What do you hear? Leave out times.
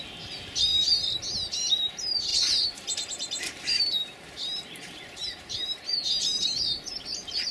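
A flock of bramblings calling at a seed feeding table.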